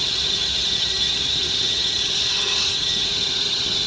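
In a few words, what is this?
table saw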